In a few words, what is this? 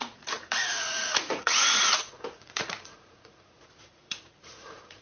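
electric screwdriver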